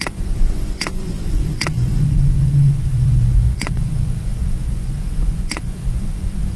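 Computer mouse button clicking five times at uneven intervals: three clicks close together, then two more spaced further apart.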